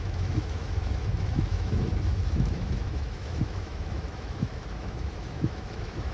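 Heavy rain falling, a steady hiss with a deep low rumble beneath it and a soft low knock about once a second.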